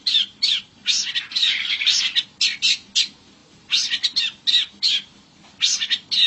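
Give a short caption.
Long-tailed shrike giving harsh calls.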